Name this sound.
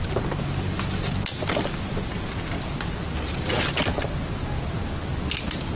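cat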